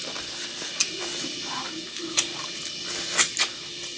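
Close-up mouth sounds of people eating rice and fish curry by hand: chewing, with a few sharp smacking clicks, the loudest pair about three and a half seconds in.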